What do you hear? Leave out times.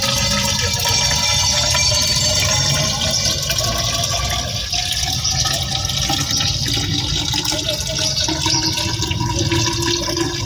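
Gasoline trickling in a thin stream from a plastic jug into a tall plastic graduated cylinder. It makes a steady pouring and filling sound that slowly rises in pitch as the cylinder fills toward the one-liter mark.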